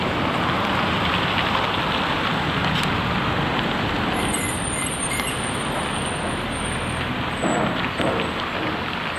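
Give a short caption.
Construction-site diesel machinery and traffic noise, a steady even hiss and rumble.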